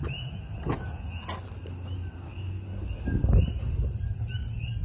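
Metal latch on a wooden gate being worked, with a sharp click about one and a half seconds in, then a few dull knocks as the gate is pushed and moved through. Repeated short chirping calls go on in the background, about two a second.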